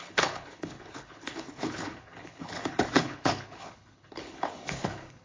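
Cardboard shipping box being handled while its packing tape is cut open with a small blade: irregular scraping and rustling, with a few sharp knocks as the box is moved and turned on the table.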